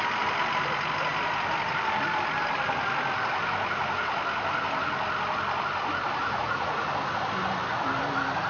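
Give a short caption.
A siren wailing, its pitch slowly rising and falling, over the running engine of a pickup truck pulling a float past.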